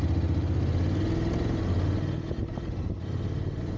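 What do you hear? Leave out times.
Motorcycle engine running as the bike is ridden, with wind rush.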